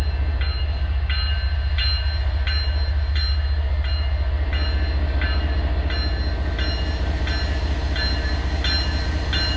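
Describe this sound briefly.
Canadian Pacific diesel freight locomotives running slowly past with a deep steady engine drone.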